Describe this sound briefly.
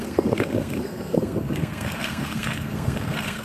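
Gusting wind buffeting the phone's microphone over small Gulf waves lapping at the shoreline.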